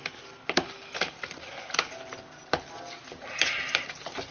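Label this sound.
spoon stirring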